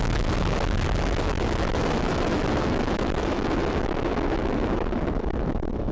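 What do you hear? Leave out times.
Deliberately blown-out 'earrape' audio: an extremely loud, clipped, distorted wall of noise, heaviest in the bass. The highs die away first.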